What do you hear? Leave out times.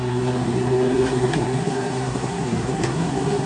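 Case 590 backhoe loader's diesel engine running under load while the backhoe arm works.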